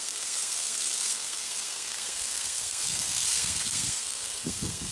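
Cheddar-topped beef burger patties sizzling steadily on a gas plancha's ground-steel plate, with a few dull thuds of the metal spatula handling them in the last two seconds.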